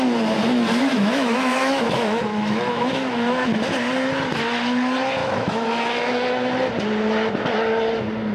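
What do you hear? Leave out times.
Rally cars on a tarmac stage, among them a Citroën DS3 and a Peugeot 207, passing one after another at full attack: loud engines revving hard, pitch climbing through the gears and dropping sharply on braking and downshifts.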